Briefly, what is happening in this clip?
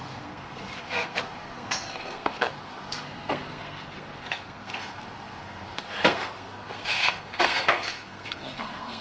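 Kitchen knife and fork clicking and tapping against a plastic cutting board and a ceramic plate as braised pork ear is sliced and served, in irregular taps throughout.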